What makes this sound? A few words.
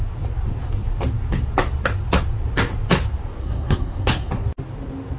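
clicks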